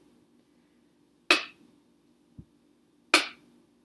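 Two sharp clacks about two seconds apart, with a softer thump between them, from handling at a domestic sewing machine as a small paper-pieced patch is set under the needle.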